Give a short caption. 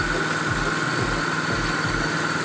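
Tank-mounted electric air compressor switched on and running steadily, a loud even drone that starts abruptly.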